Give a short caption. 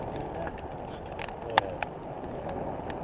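Campfire crackling: irregular sharp pops and snaps over a steady low hiss.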